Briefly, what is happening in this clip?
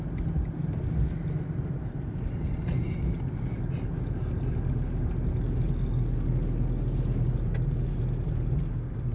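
Steady low hum of a car's engine and tyres on the road, heard from inside the cabin while driving.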